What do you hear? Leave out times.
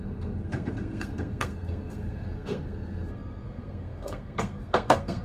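Train cab interior: a steady low hum with scattered sharp clicks and knocks.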